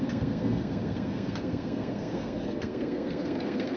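Automatic car wash machinery and foam spray working over the car, heard from inside the closed cabin: a steady rumbling wash with light ticks about every second and a quarter.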